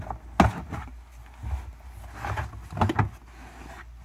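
Carpeted cargo-area trim panel of a Tesla Model S being pulled down and out from under its frame: a sharp snap about half a second in, rustling of the carpet, then a quick cluster of knocks about three seconds in.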